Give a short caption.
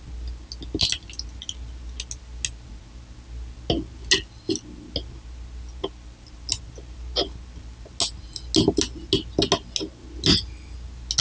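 Small, irregular clicks and taps of a precision screwdriver and a metal pick tool on the plastic inner frame of a smartphone being taken apart.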